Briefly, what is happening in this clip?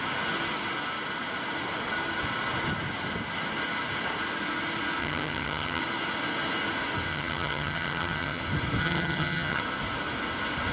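Electric multiple unit creeping through a carriage washing plant: a steady hiss of spraying water and turning brushes over the train's steady hum, with a few short low rumbles.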